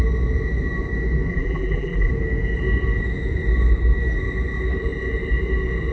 Train Tunnel 2
Recorded while on train going through tunnels up in a mountain pass
atmospheric, background-sound, railroad, spooky, train, tunnel